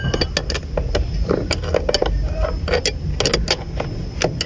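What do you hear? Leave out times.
Steel combination spanner and pliers clinking against the handbrake cable's adjuster nut and threaded rod as the nut is tightened: an irregular run of sharp metallic clicks.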